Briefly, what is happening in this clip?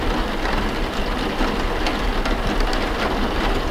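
Steady rain pouring, an even rushing hiss with a low rumble beneath it.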